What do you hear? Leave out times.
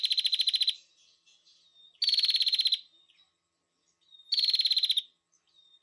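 Prenjak lumut lure call.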